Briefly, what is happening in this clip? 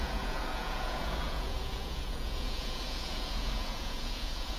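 A car driving: steady engine and road rumble.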